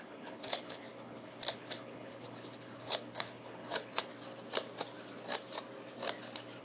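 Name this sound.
scissors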